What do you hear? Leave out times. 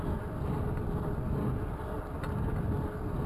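Raleigh Talus 29er mountain bike rolling at speed on pavement: a steady buzzing hum from the tyres and drivetrain over low wind rumble on the microphone, with a few faint ticks.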